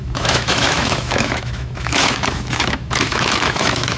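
Paper takeout bag crinkling and rustling as it is handled, in irregular bursts, loudest about two seconds in.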